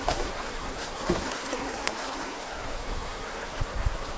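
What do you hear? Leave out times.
Small mountain creek flowing steadily, an even rush of water, with a low rumble underneath that comes and goes.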